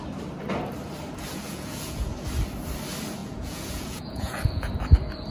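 Metal spatula spreading soft cream cheese across a metal baking pan: soft scraping and rubbing, with a few dull knocks, the loudest about four and a half seconds in.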